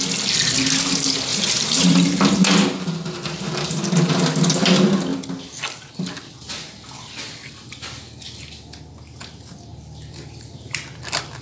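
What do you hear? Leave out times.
Tap water running into a stainless-steel sink.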